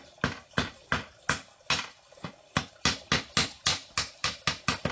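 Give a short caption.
Nails being hammered into split-bamboo slats on a bamboo-pole frame.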